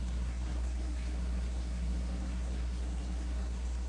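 Steady electrical mains hum, a low constant buzz with overtones, over a faint hiss.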